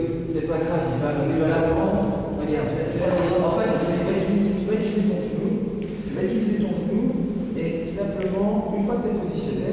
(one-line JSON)
{"title": "Namur, Belgium - Emines bunker", "date": "2017-11-19 14:50:00", "description": "Some students are making a short film, in the called Émines bunker. There's a lot of underground bunkers near the Namur city. Students are talking about their project in a wide room, with a lot of reverb. Bunker is abandoned since the WW2.", "latitude": "50.51", "longitude": "4.85", "altitude": "187", "timezone": "Europe/Brussels"}